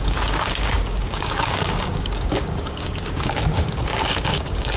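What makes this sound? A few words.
slime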